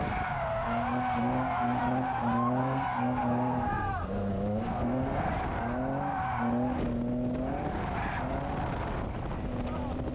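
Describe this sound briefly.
A Nissan 240SX's swapped-in VQ V6 engine, heard from inside the cabin, revving up and down under hard throttle while drifting.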